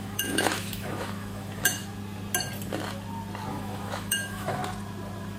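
A metal fork clinking against a glass bowl of chopped salad as pieces are speared and stirred: about half a dozen light, separate clinks with a brief ring. A steady low hum runs underneath.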